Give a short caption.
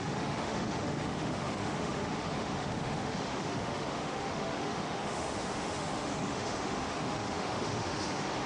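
City bus engine running as the bus pulls slowly toward the camera, under a steady rush of traffic noise.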